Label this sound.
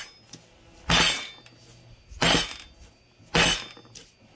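cake pan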